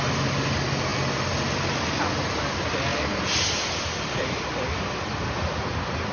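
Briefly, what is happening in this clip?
New Flyer DE60LFR articulated diesel-electric hybrid bus running as it pulls away.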